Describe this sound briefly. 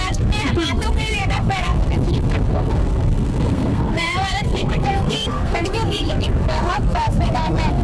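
Strong wind buffeting the microphone at the seashore: a loud, continuous low rumble, with a woman's voice heard talking over it.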